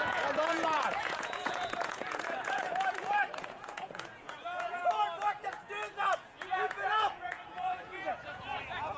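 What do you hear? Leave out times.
Several voices shouting and calling at once across a Gaelic football pitch.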